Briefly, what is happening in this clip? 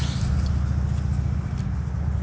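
Steady low rumble of road traffic, loud.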